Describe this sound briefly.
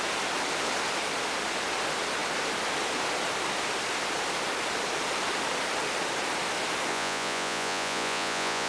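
Whitewater of a long Class 5 rapid rushing steadily, an even, unbroken wash of churning water.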